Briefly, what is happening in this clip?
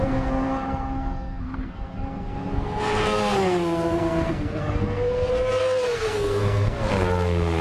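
Motorcycles at high revs racing past one after another, about five passes, each engine note dropping in pitch as the bike goes by.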